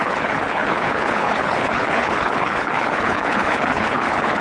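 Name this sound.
rain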